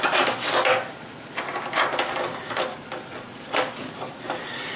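Steel T-nuts sliding and clinking in the T-slots of an old Bridgeport milling machine's cast-iron table, metal on metal. Several sharp clicks and scrapes come in the first second, then a few scattered softer knocks.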